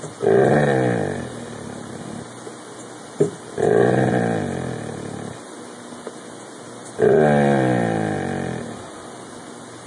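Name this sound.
dog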